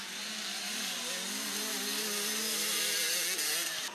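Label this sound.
dirt bike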